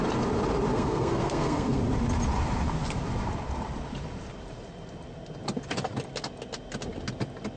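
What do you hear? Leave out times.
A car's road and engine noise, heard from inside while driving at a steady speed.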